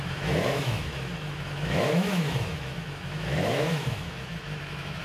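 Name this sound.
motorcycle engine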